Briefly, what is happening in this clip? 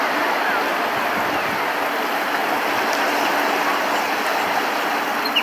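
Steady rush of ocean surf.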